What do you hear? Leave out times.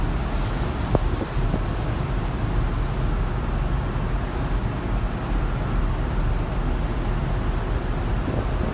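Wind buffeting the microphone over the steady rush of sea water churned up between two ships underway.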